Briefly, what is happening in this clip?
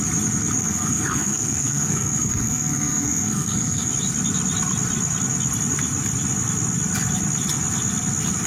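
Forest insects droning: a steady high-pitched insect whine with a few short chirping trills, over a low steady rumble.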